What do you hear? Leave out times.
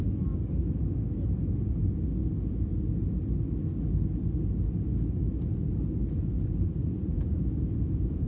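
Steady low rumble of airliner cabin noise on the approach to landing: jet engines and rushing air heard from a window seat, with a few faint ticks.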